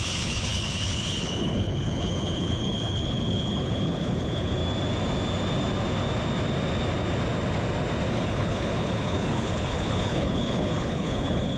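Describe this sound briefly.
Shockwave jet truck's three jet engines running at the line with a loud roar and a high turbine whine.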